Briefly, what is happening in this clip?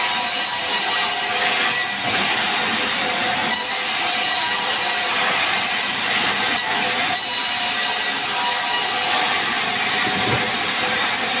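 Sawmill band saw running and ripping sengon (albizia) wood into beams, a loud, steady cutting noise.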